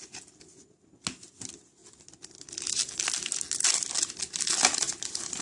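A trading card pack's plastic foil wrapper being torn open and crinkled. There are a couple of light clicks first, then a dense crackling from about two and a half seconds in.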